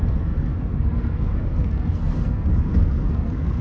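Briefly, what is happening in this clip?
Rolls-Royce Silver Spirit's V8 engine and road noise heard from inside the cabin while driving.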